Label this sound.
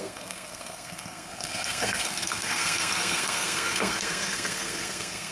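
sizzling food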